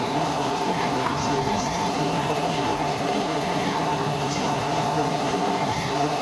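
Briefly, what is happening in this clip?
Platform sound of an E4 series Max Shinkansen standing at the station.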